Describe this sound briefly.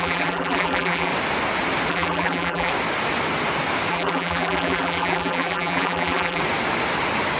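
Steady rain: an even, unbroken hiss of falling water with no single drops or pauses standing out.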